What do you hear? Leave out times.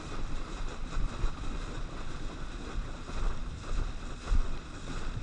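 Wind buffeting an action camera's microphone and water hissing and slapping as a kneeboard is towed fast through a boat's wake.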